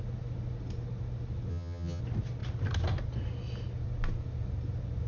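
Computer keyboard being typed on: scattered keystrokes in short runs of a few clicks, over a steady low hum.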